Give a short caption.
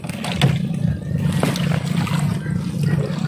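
Seawater sloshing and splashing, with a few sharp knocks scattered through it.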